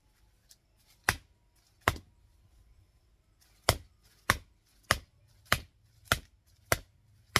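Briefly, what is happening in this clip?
A series of about sixteen sharp knocks, each one a single hard strike.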